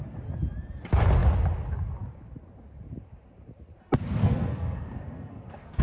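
Aerial firework shells bursting overhead: three sharp bangs, the first about a second in and two more close together near the end, each followed by a rolling echo that dies away over a second or so. The echo of an earlier burst is fading at the start.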